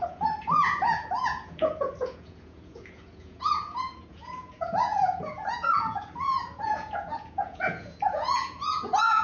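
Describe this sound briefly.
German Shepherd puppies whining and yelping: quick strings of short, high, sliding cries in two long bouts.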